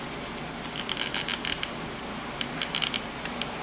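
Sheets of decorative paper being handled and laid on a binder: faint rustles and small ticks in two short spells, over a steady low hum.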